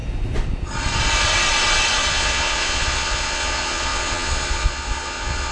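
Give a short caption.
Standing Shinano Railway 115-series electric train with a low rumble of onboard equipment.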